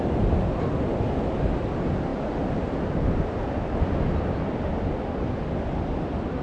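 Ocean surf washing steadily on the shore, with wind gusting on the microphone.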